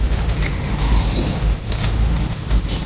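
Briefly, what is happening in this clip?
Thin origami paper rustling and crinkling in the hands as it is folded and creased, a string of short, irregular crackles over a faint low hum.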